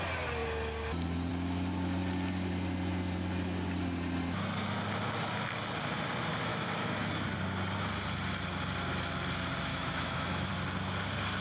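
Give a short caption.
Tracked forestry mulcher's engine running hard while its mulching head shreds gorse and brush: a steady engine note over a dense grinding noise.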